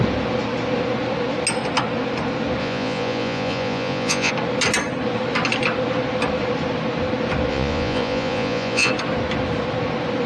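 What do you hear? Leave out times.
Steel wrenches clinking on a nut and bolt as the bolt is held and the nut tightened on a suspension part: short, irregular metallic clicks in small clusters.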